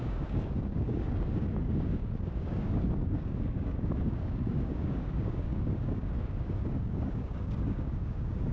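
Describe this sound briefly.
Wind buffeting the microphone over the steady low rumble of a car driving.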